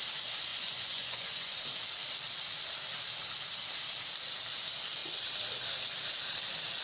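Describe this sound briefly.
Marinated beef slices sizzling steadily in their sauce on a hot flat griddle plate.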